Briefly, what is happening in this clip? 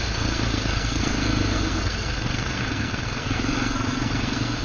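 An ATV (quad bike) engine running at trail speed.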